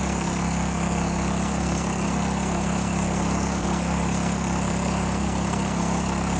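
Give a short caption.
An engine running steadily at an even speed, its hum holding the same pitch throughout.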